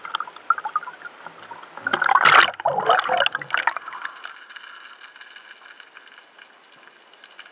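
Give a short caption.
Underwater water noise heard through a diver's camera.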